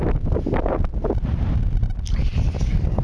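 Wind buffeting the camera's microphone: a loud, continuous low rumble with uneven gusts and a few small knocks.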